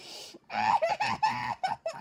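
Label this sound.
laughter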